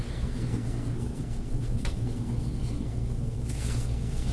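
Steady low room rumble, with a brief soft noise about two seconds in and a short hiss near the end.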